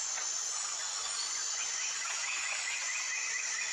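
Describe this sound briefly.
Tropical forest ambience.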